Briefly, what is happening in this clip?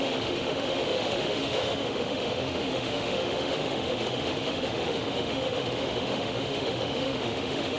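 Air Tractor 402B's turboprop engine and propeller droning steadily in flight on approach to land, an even engine tone over a constant rush of air.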